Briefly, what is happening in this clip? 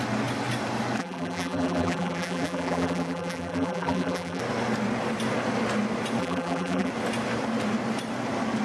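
Roan 4500 servo sideweld bag machine running.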